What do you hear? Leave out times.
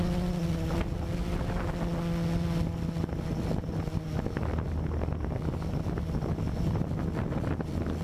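Blade 350 QX quadcopter's four brushless motors and propellers start at once with a loud hum.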